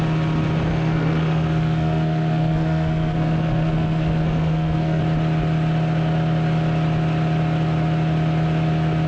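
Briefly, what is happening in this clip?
Suzuki 9.9 hp outboard motor running at a steady speed, driving the aluminium Kazanka-1 boat along under way.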